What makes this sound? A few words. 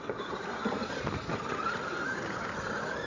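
RC truck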